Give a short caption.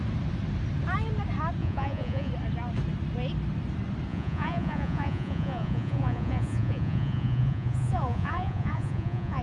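Steady low rumble of road traffic under two young women's voices talking in turns.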